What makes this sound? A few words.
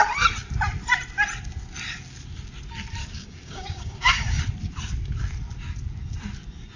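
dog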